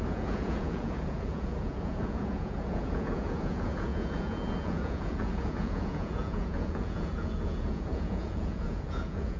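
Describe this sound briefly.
CTA 2600-series rapid-transit car running along the track, heard from on board: a steady, loud rumble of wheels on rail with some clickety-clack.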